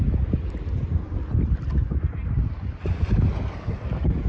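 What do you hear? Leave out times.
Wind buffeting the microphone over small sea waves sloshing close by, with the mic held just above the water surface.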